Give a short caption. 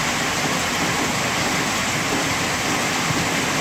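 Heavy rain pouring steadily, a dense, even hiss with no breaks.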